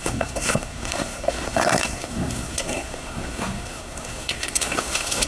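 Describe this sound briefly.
Seasonings being added to a pot on a camp stove: scattered clicks and knocks of containers and utensils.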